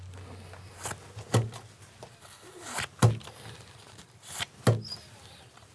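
Playing cards slapped down onto a rough wooden table: short sharp slaps, each with a low thud, coming in pairs about a second and a half apart.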